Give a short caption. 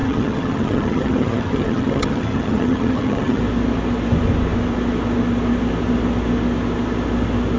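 Steady machine hum with one strong low tone that holds throughout, and a few faint clicks.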